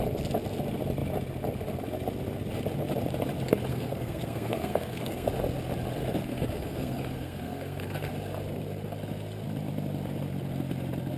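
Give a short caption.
Dirt bike engine running at low, steady revs, with rattling and clatter as the bike rolls over a rocky trail.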